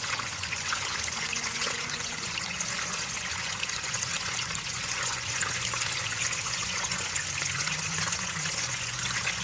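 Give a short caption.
A small cascade of water trickling and splashing over a low earthy ledge into a shallow pool, a steady, even patter.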